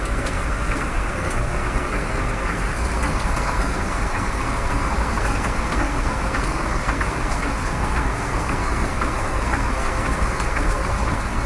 rain in house
愛知 豊田 rain